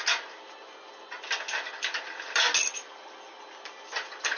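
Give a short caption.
Irregular, sharp metallic clanks and clinks of tools and metal parts being handled while an air-conditioning outdoor unit is taken apart for scrap.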